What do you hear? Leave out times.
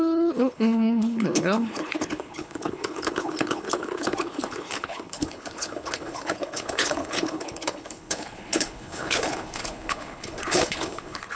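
Small die-cutting machine rolling a cutting-plate sandwich with a metal die and cardstock through its rollers.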